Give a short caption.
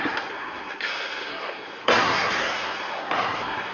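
A basketball bouncing on the floor of an indoor gym, about eight irregularly spaced bounces, each ringing out in the hall's long echo. It is a player bouncing the ball before taking free throws.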